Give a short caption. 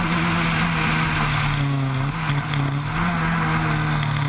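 Proton Super 2000 rally car's two-litre four-cylinder engine running hard at high revs. Its pitch drops and climbs back several times as the driver lifts off and gets back on the throttle for corners. A steady rush of wind and road noise runs under it.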